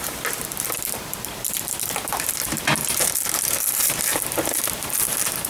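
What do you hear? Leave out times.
Plastic shrink-wrap being picked at and peeled off a CD jewel case.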